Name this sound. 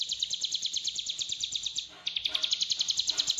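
songbird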